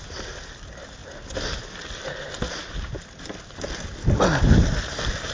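Downhill mountain bike tyres rolling fast over dry fallen leaves and dirt, a continuous crackling and crunching with the frame and chain rattling and knocking over bumps. About four seconds in it grows louder, with a pitched sound falling in pitch.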